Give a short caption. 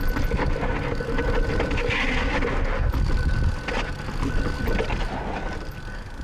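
Wind buffeting the microphone and knobby tyres rolling over a dirt trail, with the clatter and rattle of a Yeti SB6 full-suspension mountain bike over bumps on a descent.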